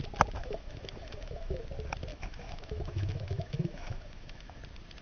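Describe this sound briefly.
Underwater ambience picked up by a camera in its housing.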